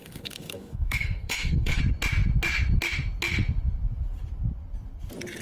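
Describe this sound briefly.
Hand-tool work at a wooden shaving horse: a quick run of rasping strokes.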